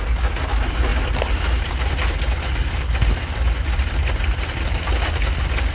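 Steady low hum with a faint background hiss and a few faint ticks: room noise picked up by the microphone.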